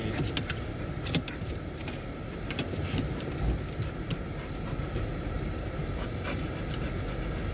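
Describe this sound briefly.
Steady road and engine noise heard inside a moving car, with tyre noise from a brick-paved road and scattered short clicks and knocks.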